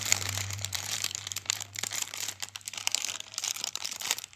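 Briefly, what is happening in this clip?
Metallized plastic snack packet crinkling and crackling almost without pause as fingers twist and tear at its top corner to open it, over a steady low hum.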